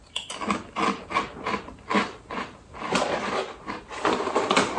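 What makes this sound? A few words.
crisp chewing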